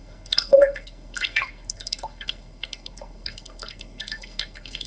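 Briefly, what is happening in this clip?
Liquid fizzing in a glass beaker of yellow solution as a chemical reaction runs, with a dense, irregular patter of tiny pops and crackles.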